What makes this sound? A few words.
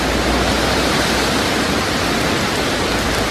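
noise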